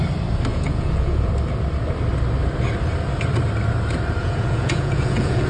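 Scattered light clicks and taps of hands handling a Toshiba e-Studio copier's fuser unit, its metal frame and plastic parts, over a steady low background hum. The sharpest click comes about three-quarters of the way through.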